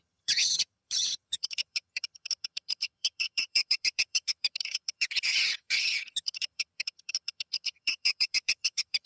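Swiftlet calls from a swiftlet-farming lure recording: rapid, fast-repeating high chirps and clicks, broken now and then by brief total silences.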